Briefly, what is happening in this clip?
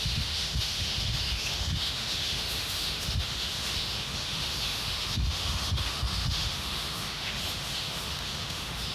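Outdoor ambience with birds chirping over a steady hiss.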